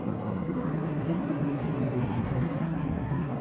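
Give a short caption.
Road traffic.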